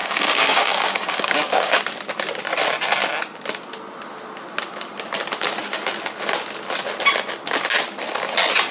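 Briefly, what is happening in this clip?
Inflated latex twisting balloons squeaking and rubbing against each other as they are twisted and squeezed by hand, in irregular bursts with short pauses.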